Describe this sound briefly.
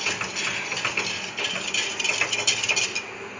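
Wire whisk stirring milk in a steel pot, its wires clicking and rattling quickly against the metal.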